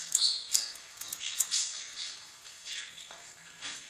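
A white pet squirrel gnawing on food, heard as a run of small sharp clicks over a steady background hiss, with a few short high chirps.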